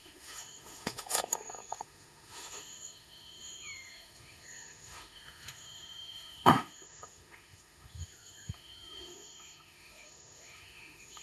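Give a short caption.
Insects chirping steadily with a high, evenly pulsing note, under light clicks and rustles from hands handling fishing tackle and plastic bags.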